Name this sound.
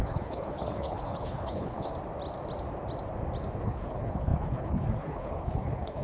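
bird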